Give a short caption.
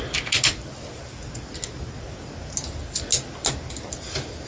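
Plastic LEGO pieces clicking as they are handled and pressed together, a scatter of sharp, irregular clicks, some in quick pairs or clusters.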